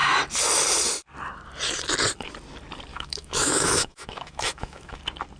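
Close-miked eating of very spicy stir-fried noodles. There is a loud breathy rush at the start, a second long slurp about three and a half seconds in as a mouthful of noodles goes in, and small wet chewing clicks in between and afterwards.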